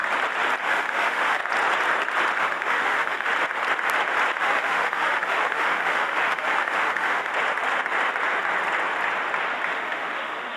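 Church congregation applauding, a dense patter of many hands clapping that dies away over the last few seconds.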